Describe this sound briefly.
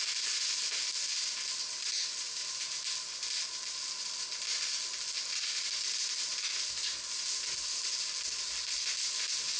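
Food frying in a pan on the stove: a steady sizzling hiss with frequent small crackles and pops.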